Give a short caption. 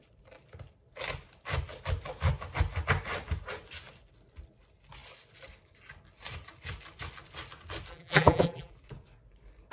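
Kitchen knife cutting cabbage and other vegetables on a wooden chopping board, in bursts of quick strokes with short pauses between them.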